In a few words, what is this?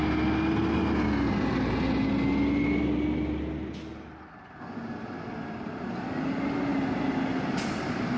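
garbage truck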